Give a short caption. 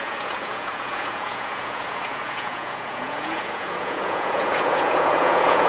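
A Jeep driving off-road on a dirt trail: the engine runs under tyre and body noise.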